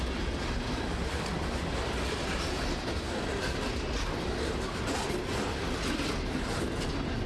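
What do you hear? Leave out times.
A freight train rolling past close by: a loud, steady rumble of railcars on the rails, with wheel clicks over the rail joints.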